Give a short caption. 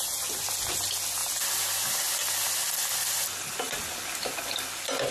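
Samosas deep-frying in a pan of hot oil.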